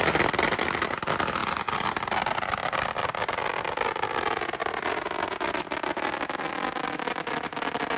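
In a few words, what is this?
firecrackers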